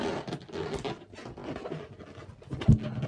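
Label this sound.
balloon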